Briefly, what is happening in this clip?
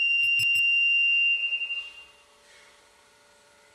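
Acoustic feedback (Larsen effect) from a microphone held near a loudspeaker cone by a robotic arm.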